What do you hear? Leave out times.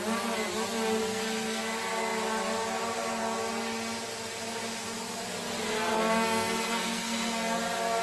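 Small quadcopter drone's propellers buzzing in flight: a steady whirring hum whose pitch swerves up and down several times as the drone manoeuvres.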